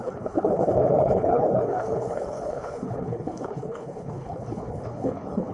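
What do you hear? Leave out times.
Muffled underwater rush and rumble picked up through a camera housing.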